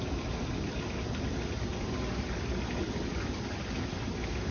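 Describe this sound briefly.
Steady rush of moving water, an even splashing hiss with no break.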